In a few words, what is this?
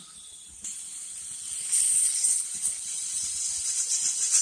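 pressure cooker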